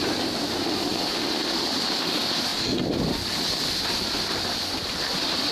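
Wind rushing over the microphone of a goggle-mounted camera while moving downhill, with a steady hiss of sliding over packed snow and a brief low thump about two and a half seconds in.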